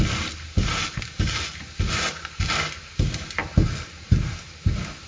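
A paratha being pressed down again and again with a round wooden presser in a hot pan with ghee: just under two presses a second, each a soft knock followed by a short burst of sizzling.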